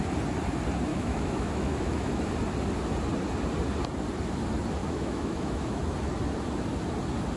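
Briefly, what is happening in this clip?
Whitewater rapids of the Menominee River rushing steadily over rocks and ledges at a flow of about 1800 cfs: a loud, continuous wash of water noise.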